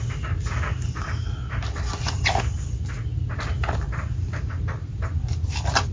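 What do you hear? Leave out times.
Small plastic makeup containers rummaged through and handled: scattered light clicks and rustling throughout, over a steady low hum.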